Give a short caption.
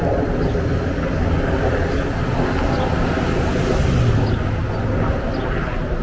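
Steady road and engine noise of cars moving in street traffic, a continuous low rumble.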